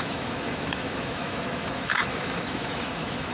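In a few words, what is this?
click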